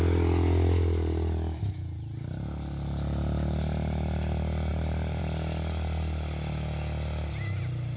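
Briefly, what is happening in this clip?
Quad bike (ATV) petrol engine running under throttle while being ridden off-road.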